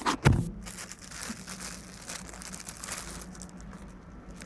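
Clear plastic bag crinkling and rustling as it is handled right at the microphone, with a couple of loud handling knocks in the first half-second.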